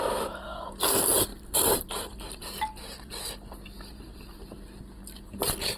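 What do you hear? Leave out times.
A person slurping noodles in hot soup from chopsticks in several loud, short bursts, with chewing and small crunching sounds between them.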